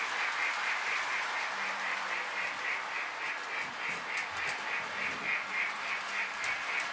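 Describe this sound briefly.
Toy train running around its track, a steady, rapidly repeating chatter that never changes pace.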